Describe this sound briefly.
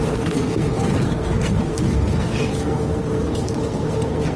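Soft, irregular footfalls on carpeted stairs: a small dog's paws pattering down the steps with a barefoot person following. A faint steady hum runs underneath.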